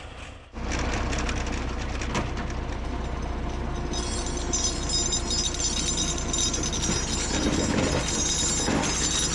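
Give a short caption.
John Deere 6400 tractor's diesel engine running steadily while its Ritter forestry winch drags felled logs in on the cable.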